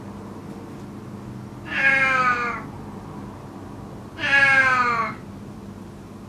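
Old ginger cat meowing loudly in a cage, two calls about a second long each, a couple of seconds apart, each sliding slightly down in pitch.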